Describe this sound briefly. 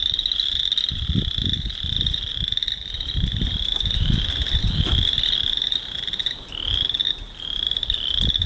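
A dense chorus of frogs.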